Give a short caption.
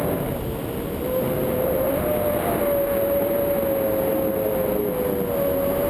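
Wind rushing over an action camera during tandem paraglider flight, a loud steady roar with a whistling tone that wavers slightly in pitch.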